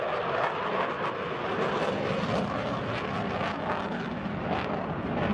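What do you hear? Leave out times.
Eurofighter Typhoon's twin EJ200 turbofan jet engines as the jet flies its display: a loud, steady jet roar with sharp crackles now and then.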